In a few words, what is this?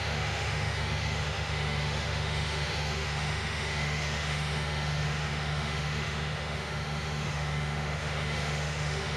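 tractor engine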